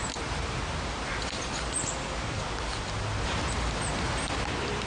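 Outdoor winter ambience: a steady background hiss and low rumble with faint, very high, short chirps from small birds scattered through it, and a few sharp clicks, the loudest about one and a half seconds in.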